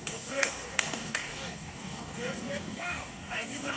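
Background talk from spectators at the ballfield, with four sharp clicks or knocks in the first second and a half.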